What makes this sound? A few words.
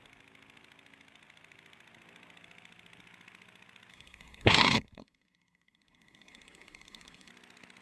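aircraft engine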